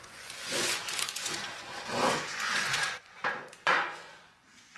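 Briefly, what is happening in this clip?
Parchment baking paper rustling and rubbing against a wooden board as a baked sheet cake is handled and slid into place.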